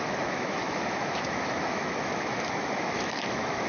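Floodwater rushing over a washed-out road: a steady, even rush of water, with a few faint clicks about three seconds in.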